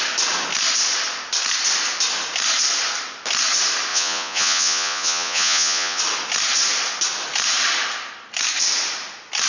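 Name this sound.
airsoft gun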